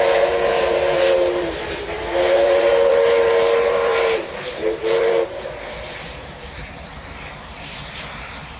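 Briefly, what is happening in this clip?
NSWGR 59 class steam locomotive 5917 working its train with a steady chuffing rumble.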